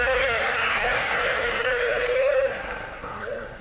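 Audience applauding and cheering, with one voice holding a long cheer above it; it dies away near the end.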